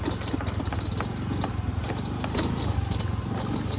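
A scooter's engine runs steadily under many irregular knocks and rattles as it rides over a rough, broken dirt road.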